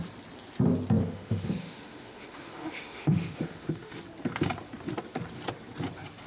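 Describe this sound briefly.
Wet squid strips sliding out of a plastic crate and slapping into a stainless-steel mixing tank.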